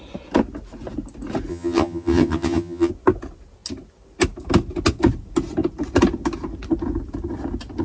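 Crosshead screwdriver turning out the screws that hold the lid's hinge rail in a Range Rover P38 plastic centre console: a run of small irregular clicks and scrapes, with a brief pause about four seconds in.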